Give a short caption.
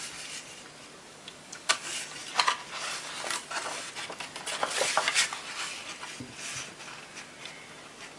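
Scissors cutting through cardstock in several short runs of snips separated by quieter pauses, with the rustle of the card being handled.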